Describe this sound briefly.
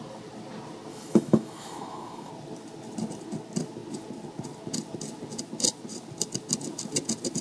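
Sharp knife blade scraping the solder mask off a GPS circuit board to expose the copper traces.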